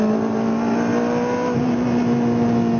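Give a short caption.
Ferrari sports car engine heard from inside the car.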